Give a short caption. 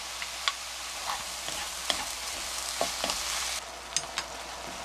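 Julienned bottle gourd stir-frying in oil in a nonstick pan: a steady sizzle with irregular clicks and scrapes of a wooden spatula against the pan.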